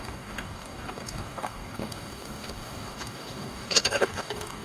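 Sparse faint clicks, then about four seconds in a short cluster of clicking and rattling: hard clay pebbles (expanded clay pellets) being stirred by hand on a plate.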